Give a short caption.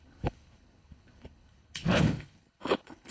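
An aerosol can of starter fluid sprayed in short hisses around a lawn tractor tire's bead.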